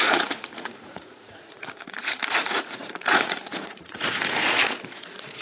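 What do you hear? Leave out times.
Foil trading-card pack wrappers being torn open and crinkled by hand.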